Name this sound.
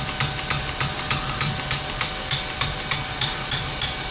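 servo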